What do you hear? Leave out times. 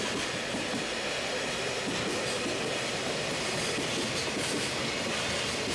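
An EF210 electric locomotive hauling a container freight train passing through a station without stopping.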